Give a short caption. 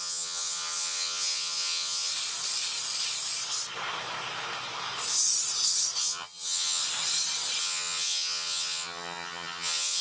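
Belt grinder running with a rusty steel saber blade pressed against its abrasive belt: a steady grinding hiss as the belt scours rust off the blade.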